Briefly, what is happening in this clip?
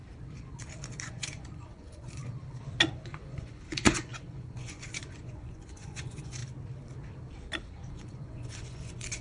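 Chef's knife cutting a yellow bell pepper on a wooden cutting board: faint crisp slicing and scraping, with a handful of sharper knocks of the blade on the board.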